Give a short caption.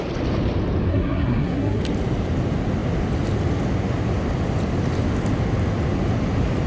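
Steady rush of water pouring through the dam's open spillway gates and churning down the river below, with wind buffeting the microphone.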